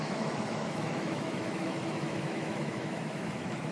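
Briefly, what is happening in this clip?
Polystyrene foam sheet extrusion line running.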